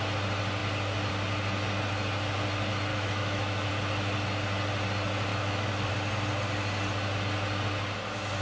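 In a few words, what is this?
metal lathe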